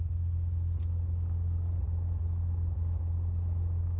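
Single-engine propeller plane's engine and propeller running at a steady drone, heard from inside the cabin while the plane taxis on the ground.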